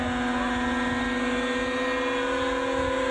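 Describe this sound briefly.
Radio-controlled model helicopter's engine running at high, steady revs, a loud continuous engine note with overtones.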